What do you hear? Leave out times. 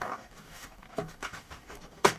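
Hands opening a motherboard's cardboard retail box: rustling, scraping and crinkling of cardboard and packaging, broken by a few sharp clicks and taps.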